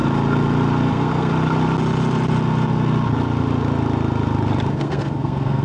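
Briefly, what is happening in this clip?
Kawasaki KLR650's single-cylinder four-stroke engine running steadily while riding on a gravel road.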